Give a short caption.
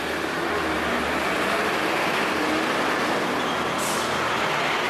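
Road traffic noise.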